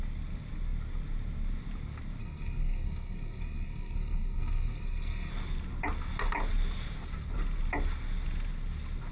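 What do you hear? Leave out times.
Islander 36 sailboat under way: a steady rumble of wind on the microphone and water rushing along the hull.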